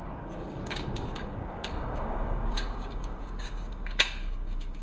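Car stereo's metal mounting sleeve being worked into a dash adapter plate by hand: scattered clicks and scrapes, with one sharper click about four seconds in.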